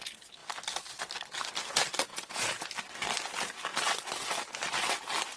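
Brown kraft-paper wrapping crinkling and crackling as it is cut open with a utility knife and handled, a dense, irregular run of crackles.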